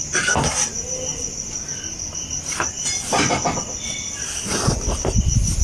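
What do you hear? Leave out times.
A cricket trills steadily and high throughout. Over it come scattered knocks, thuds and rubbing as a steel ruler is laid down and shifted on cloth and chalk lines are drawn.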